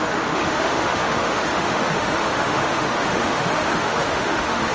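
Shallow river flowing, a steady even rush of running water.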